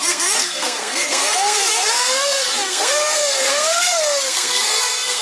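Nitro engine of a Losi 8ight 1/8-scale RC buggy revving up and down as it is driven around a dirt track, its pitch swooping up and falling back again and again with the throttle, settling steadier near the end.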